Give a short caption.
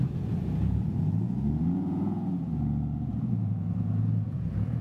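Devon GTX's V10 engine running at low revs as the car pulls away slowly.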